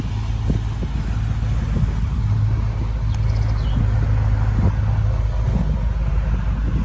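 Wind buffeting the microphone in irregular low gusts over a steady low drone.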